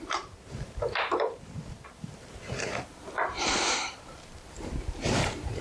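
Handling noises of a plastic-cased pipe-locator transmitter and its clamp cable being moved and set down on a wooden table: a few short knocks and clicks, with a brief rustle near the middle.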